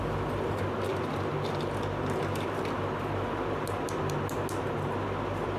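Small plastic toy pieces being handled and set down, making light clicks, with a quick run of sharper clicks about three and a half seconds in. A steady hum and hiss lies underneath.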